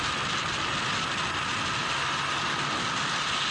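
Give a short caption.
Honda CB750 motorcycle's inline-four engine running steadily while riding at road speed, under a constant rush of wind noise.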